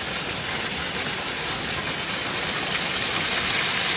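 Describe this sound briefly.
Waterfall rushing.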